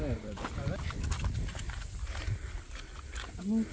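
Footsteps crunching on dry gravelly ground and grass, with a low rumble of wind on the microphone. Short wordless voice calls come right at the start and again near the end.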